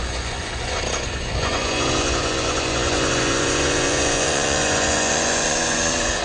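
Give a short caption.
Case-reed two-stroke motorized-bicycle engine running under way.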